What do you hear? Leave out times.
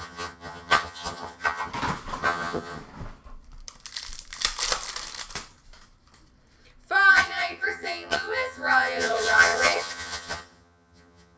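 Plastic wrapping and foil card-pack wrappers crinkling and tearing in irregular bursts, with sharp little knocks as packs are handled and opened.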